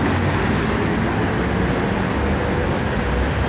Gesundbrunnen, Wedding, Berlin - At U Pankstraße, crossroads Prinzenallee Badstraße
At U Pankstraße, crossroads Prinzenallee Badstraße.
[Hi-MD-recorder Sony MZ-NH900 with external microphone Beyerdynamic MCE 82]